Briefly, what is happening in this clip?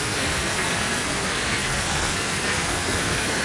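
Steady in-flight cabin noise of a Cessna P210 Silver Eagle with its Rolls-Royce turboprop running: an even, unbroken hiss.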